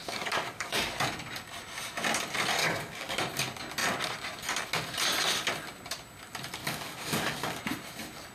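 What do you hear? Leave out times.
Chicken wire being pulled, bent and pressed into shape by hand.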